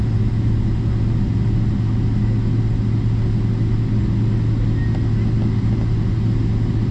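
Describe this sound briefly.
Steady low rumble and hum inside a jet airliner's cabin as it taxis with its engines running.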